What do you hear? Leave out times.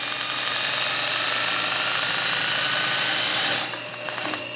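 Singer 20U industrial zigzag sewing machine stitching free-motion satin-stitch embroidery. It runs steadily, speeding up and slowing down.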